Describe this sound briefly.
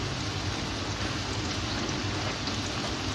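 Seasoned broth boiling in a wok: a steady fine bubbling and crackling, with a low steady hum underneath.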